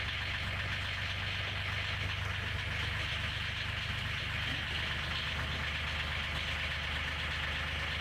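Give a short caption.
The boat's engine idling steadily, heard from inside the cabin. It is idling unloaded through a warm-up delay, before the alternator charging load comes on.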